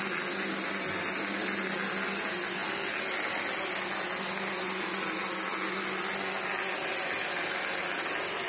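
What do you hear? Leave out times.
Cement plaster spray machine running: the spray gun gives a steady, loud hiss of compressed air as mortar is sprayed onto a wall, with a steady low machine hum underneath.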